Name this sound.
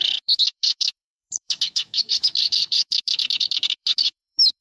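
songbird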